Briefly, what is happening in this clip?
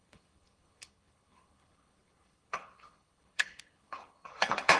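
A spoon clinking and scraping against a steel bowl in scattered short clicks.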